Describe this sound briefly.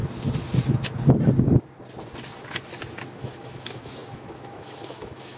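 Sheets of paper rustling and sliding as they are laid on and squared up on the metal table of a spiral-binding punch, with soft taps and scrapes.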